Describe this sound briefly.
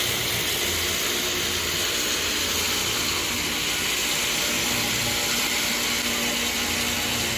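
Industrial bowl chopper running, its high-speed knives chopping meat in the rotating stainless-steel bowl: a loud, steady whirring noise with a steady hum beneath it.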